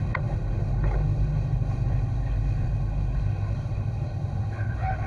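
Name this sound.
rooster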